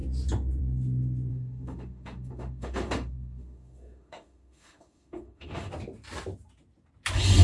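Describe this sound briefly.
A recycled clothes-dryer motor driving a homemade metal lathe's spindle by a belt hums low and fades as it runs down after being switched off. A few clicks follow as a mains plug is handled.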